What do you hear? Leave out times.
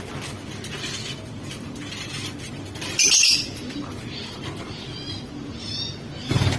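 Lovebirds.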